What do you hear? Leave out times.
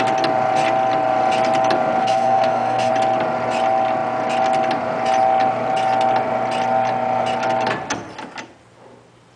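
Cutaway Indian motorcycle engine display model being driven by its mechanism: a steady motor whine with quick, irregular clicking of the moving parts.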